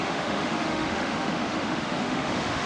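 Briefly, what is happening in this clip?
Ocean surf crashing on large coastal rocks: a steady wash of breaking waves.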